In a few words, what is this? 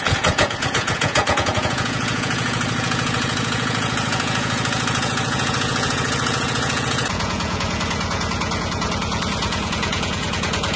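diesel engine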